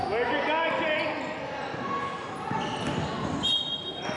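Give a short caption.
A basketball being dribbled and bounced on a hardwood gym floor among many indistinct voices of players and spectators, echoing in a large hall.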